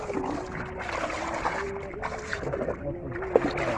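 Water sloshing and dripping as a long collapsible ring-net fish trap is hauled hand over hand out of shallow water by a wading man, with small rattles of the net and one sharp knock about three and a half seconds in. A faint steady hum that wavers in pitch runs underneath.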